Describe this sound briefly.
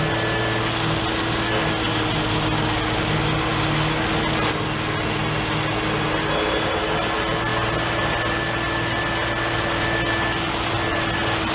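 New Holland TN70 tractor's diesel engine running steadily under load, driving a SaMASZ drum mower that is spinning and cutting standing hay; a steady drone with a constant hum.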